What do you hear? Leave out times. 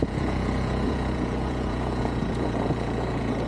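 Hero Xpulse 200 4V's single-cylinder four-stroke engine running steadily as the bike rides over rough ground, with scattered sharp clicks.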